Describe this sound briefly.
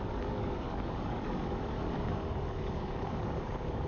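Enduro motorcycle engine running hard under a rider, its revs rising and falling as it is ridden.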